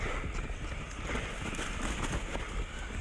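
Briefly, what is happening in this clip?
Mountain bike descending a dirt downhill trail at speed: wind buffeting the mic, with tyre noise and a constant scatter of clicks and rattles from the bike over the rough ground.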